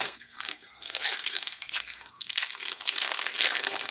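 Foil wrapper of a Pokémon TCG booster pack crinkling and crackling as it is torn open and the cards are pulled out. A short crackle comes near the start, then a longer, denser stretch from about a second in.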